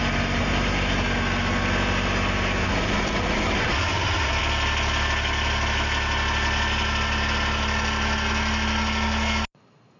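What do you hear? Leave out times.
Kubota sub-compact tractor's diesel engine running steadily under way.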